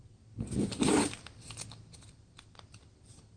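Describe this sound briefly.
White paper rustling and crinkling in irregular bursts as hands fold, crease and fit together the folded pieces of an origami ninja star.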